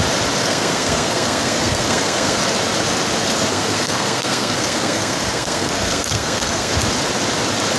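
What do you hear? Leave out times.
Heavy rain falling steadily: a dense, even hiss with scattered sharp ticks of nearby drops.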